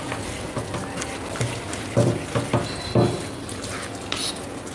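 Kitchen knife chopping carrots on a wooden cutting board: irregular knocks of the blade on the board, the two loudest about a second apart near the middle.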